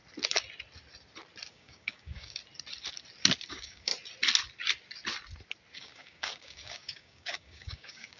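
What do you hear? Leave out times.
Footsteps crunching through dry leaf litter and twigs on a forest trail: irregular crackles and snaps over a steady high hiss.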